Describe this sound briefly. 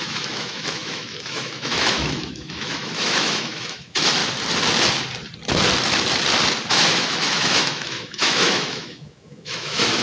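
Mylar foil balloon crinkling and rustling as it is filled with a plastic hand pump and handled.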